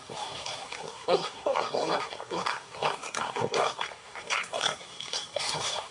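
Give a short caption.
A French bulldog eating noodles from a bowl: slurping and chewing, a run of irregular wet smacks and clicks.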